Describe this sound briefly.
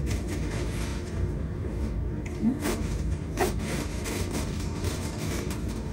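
A blade cutting through the tufting cloth of a rug.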